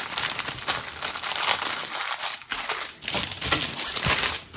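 Clear plastic packaging of a diamond painting kit crinkling irregularly as it is handled, with a short lull about two and a half seconds in.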